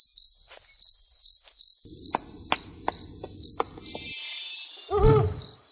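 Crickets chirping steadily, about two to three chirps a second. About four seconds in comes a brief shimmer of high tones. Then a low thud and three owl hoots, each rising and falling.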